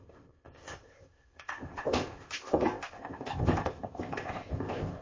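Latex balloons squeaking and rubbing against each other as they are pushed onto the clips of a balloon arch: a run of short, irregular squeaks and rubs, faint at first and growing louder about two seconds in.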